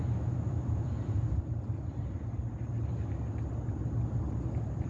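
Steady low outdoor rumble with no distinct events, and a faint thin high steady tone above it.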